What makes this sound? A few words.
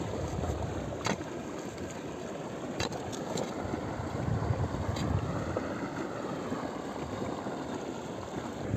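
digging stick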